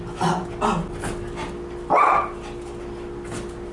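A dog barks once, loud and short, about two seconds in, with a few softer, shorter sounds from it in the first second and a half.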